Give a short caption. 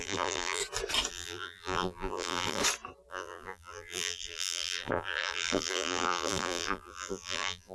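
Cardboard packaging being handled: a box flap and inner tray sliding and rustling in short spells, with a few sharp taps and knocks.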